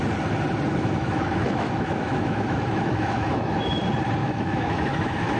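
Hero Honda motorcycle's engine running steadily while being ridden at low speed, with wind and road noise on the microphone.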